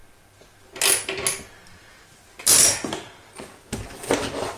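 Clicks, clinks and rattles of a new aluminium radiator and its packing being handled in a cardboard box, with one louder sharp knock about halfway through.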